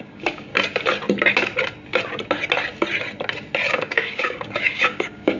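Metal spoon stirring thick chutney in a stainless steel vessel, clinking and scraping against the sides in quick, irregular strokes that stop about half a second before the end.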